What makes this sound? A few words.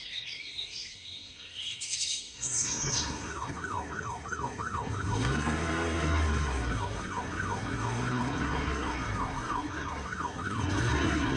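siren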